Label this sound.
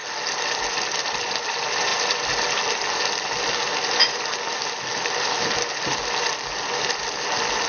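sizzling sauce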